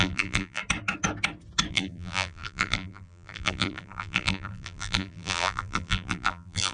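Hammer tapping a punch against a domed steel freeze plug (Welsh plug) in a Ford N-series tractor engine block, driving the plug in to knock it loose for removal. Quick, light metallic strikes come several a second, with a short pause about halfway.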